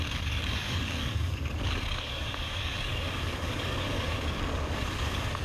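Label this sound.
wind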